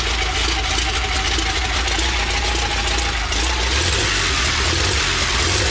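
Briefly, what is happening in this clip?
Two large vintage aero engines in early racing-car chassis, one after the other. First an exposed aero engine running steadily with a deep low note.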